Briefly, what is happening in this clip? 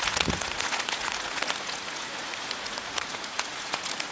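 Steady rain falling, a dense patter of many small drop impacts.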